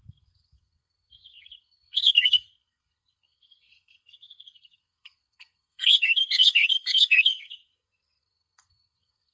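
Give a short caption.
Sooty-headed bulbul (kutilang) singing.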